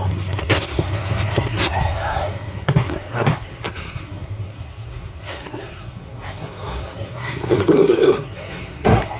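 Indistinct background voices over a steady low hum, broken by a few sharp clicks and knocks; the loudest knock comes near the end.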